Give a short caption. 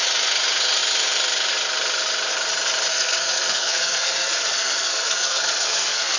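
A couple of faint clicks.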